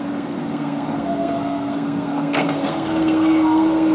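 Kobelco 135SR excavator's diesel engine and hydraulics running steadily as the bucket reaches down into the trench. There is a single sharp knock about two and a half seconds in, and the engine note then steps up slightly in pitch and gets a little louder.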